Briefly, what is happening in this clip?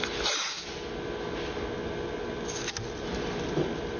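Green painter's tape being pulled off the roll with a rasping peel and smoothed down by hand onto a metal 3D-printer bed, with scrapes and light knocks of handling.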